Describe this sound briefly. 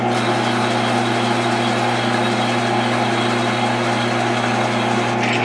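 South Bend lathe running under power with a steady hum while a carbide threading insert cuts a 12-threads-per-inch thread in steel, a rough scraping cutting noise over the hum.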